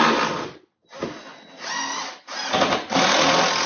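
Power drill driving a screw to fasten a wall cabinet, run in three short bursts with brief pauses between.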